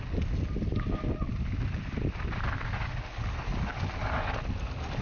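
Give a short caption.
Wind buffeting the microphone of a mountain bike's camera while riding, with the bike rattling and knocking over rough singletrack.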